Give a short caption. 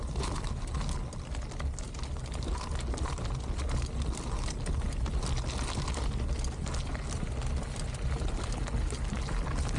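Mountain bike rolling downhill on a dirt road: tyres crunching over loose gravel with constant small rattles and knocks from the bike, over a steady low rumble of wind on the microphone.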